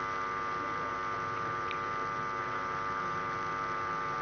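Steady electrical mains hum from the public-address sound system, a buzz made of many even tones, during a pause in the recitation, with a faint click about two seconds in.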